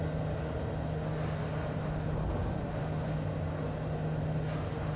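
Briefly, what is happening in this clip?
Steady industrial machinery drone: a constant low hum over a rumbling undertone, with a few soft low thumps.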